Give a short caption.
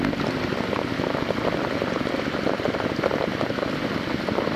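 Heavy rain falling steadily, a dense crackling patter.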